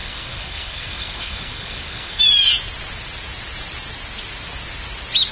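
Wild songbirds calling at a backyard feeder: one call of under half a second about two seconds in, and a short chirp near the end, over faint outdoor background.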